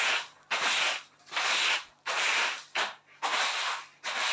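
Broom sweeping a floor in quick, even strokes: a short swish about every 0.7 seconds, seven or so in a row.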